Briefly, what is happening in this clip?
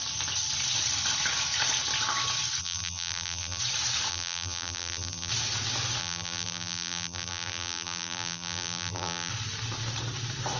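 Food frying in hot oil in a wok on a gas stove, with a spatula stirring.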